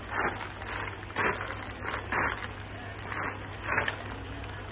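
Plastic snack packets crinkling and rustling as they are grabbed and shifted on a shelf, in about five short bursts roughly a second apart, over a steady low hum.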